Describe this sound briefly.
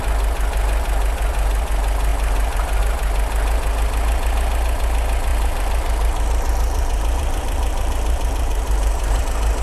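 MGB's 1.8-litre B-series four-cylinder engine idling steadily while its twin SU carburettors are being balanced by small turns of their adjusting screws.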